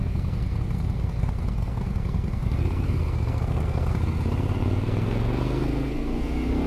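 Motorcycle engine running under way, its pitch rising steadily over the last few seconds as it accelerates.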